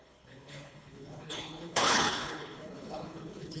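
A single sharp metal clang about two seconds in, its ring dying away slowly in the large workshop hall, with faint voices underneath.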